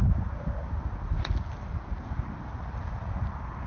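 Golf club striking the ball on a short pitch shot from clumpy grass: a single sharp click about one and a half seconds in.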